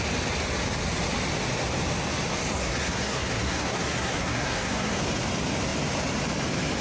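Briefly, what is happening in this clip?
Brown floodwater of the swollen Los Angeles River rushing down its concrete channel and churning white against a concrete bridge pier, a steady rushing of water.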